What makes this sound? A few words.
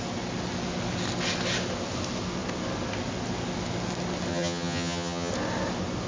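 room tone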